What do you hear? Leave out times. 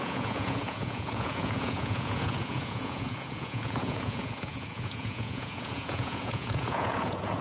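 Mountain bike riding down a dry, rocky dirt trail: tyres rumbling and crunching over dirt and stones and the bike rattling over bumps.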